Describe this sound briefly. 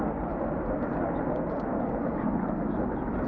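Lockheed Martin F-35B Lightning II's single F135 jet engine: a loud, steady rumbling roar as the jet climbs away after takeoff.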